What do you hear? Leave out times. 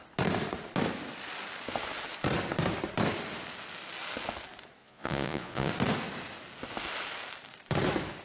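Fireworks going off.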